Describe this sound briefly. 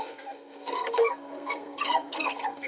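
Clicks, scrapes and creaks of a metal ring-pull tin lid being worked open by hand.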